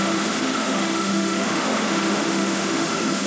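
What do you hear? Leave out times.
Concept2 rowing machine's air-resistance flywheel whirring under hard rowing: a steady rushing fan noise.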